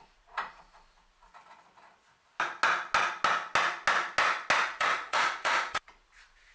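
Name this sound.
ratchet wrench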